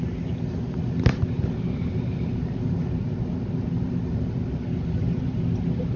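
Steady low road and engine rumble inside a moving car's cabin, with one brief knock about a second in.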